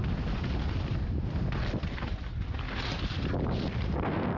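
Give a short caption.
Wind noise on a helmet camera's microphone as a downhill mountain bike descends a rocky dirt trail at speed, with knocks and rattles from the bike over stones and roots.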